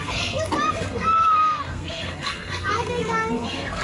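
Children's voices shouting and calling out over outdoor chatter, with one long, high held shout about a second in.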